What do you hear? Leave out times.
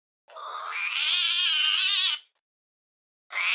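Domestic cat yowling angrily: four drawn-out, wavering yowls with silent gaps between them, the last and longest one sliding down in pitch.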